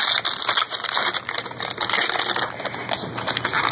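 Foil wrapper of a 2012 Upper Deck SP Authentic football card pack crinkling as it is torn open and worked in the hands, a quick irregular crackle.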